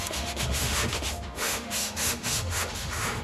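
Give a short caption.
Hand sanding a wooden knife handle with a loose sanding disc.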